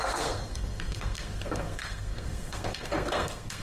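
Tempering seeds and dals popping and crackling in hot oil, with many quick sharp pops and a louder sizzling burst just after the start.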